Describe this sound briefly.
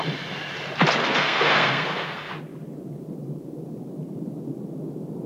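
Water splashing and hissing at the surface as scuba divers go over the side of a small inflatable boat.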